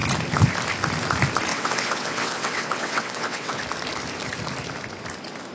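An audience applauding, the clapping dying away gradually.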